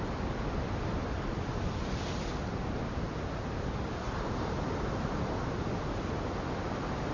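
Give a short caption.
Gale-force wind rushing over the microphone together with lake waves breaking and washing over a rock breakwater: a steady, heavy rushing noise with a low rumble and no let-up.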